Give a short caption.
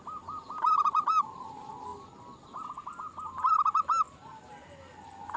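Zebra dove (perkutut) cooing: about six loud bursts of its rapid, stuttering coo series, with softer cooing between. This is a female's call to a male, of the kind used to provoke male doves into singing.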